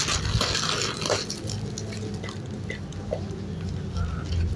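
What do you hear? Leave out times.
Plastic packaging crinkling and crackling as a utility knife slits the taped black plastic wrapping of a parcel.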